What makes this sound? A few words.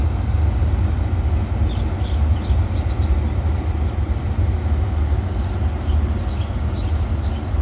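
train horn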